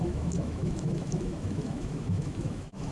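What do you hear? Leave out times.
Scuba regulator breathing heard underwater.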